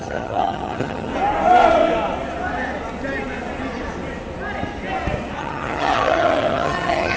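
Indistinct voices of several people in a large sports hall, with a couple of short dull thuds.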